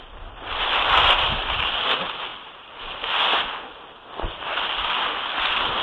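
Dry leaves and grass rustling and crackling in irregular swells as hands sweep them off a perforated metal fish trap, with jacket sleeves swishing.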